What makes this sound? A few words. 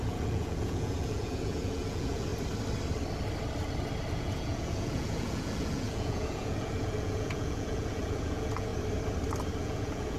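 blower fan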